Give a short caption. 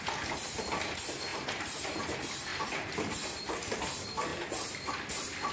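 Automatic 18650 battery pack assembly line running: a steady, dense clatter of many small clicks and knocks, as metal cells roll and knock through the hopper and star-wheel feeders.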